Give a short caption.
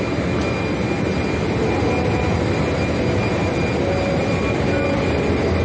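Steady mechanical rumble and hiss of a moving escalator, heard while riding it through a shopping mall's background noise, with a faint high steady tone.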